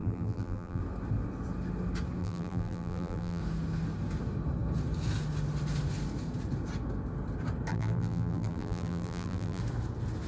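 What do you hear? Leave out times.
E5 series Shinkansen running noise heard from inside the cabin: a steady rumble of wheels on rail.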